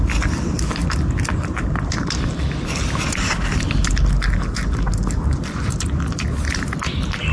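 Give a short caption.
A cat eating soft wet food from a foil tray: wet chewing and smacking, with many irregular sharp clicks.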